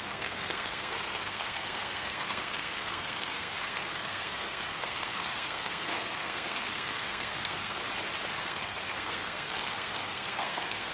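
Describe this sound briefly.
Soft rain ambience: an even, steady hiss of rain falling.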